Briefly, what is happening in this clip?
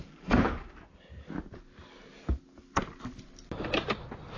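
Vehicle doors shutting.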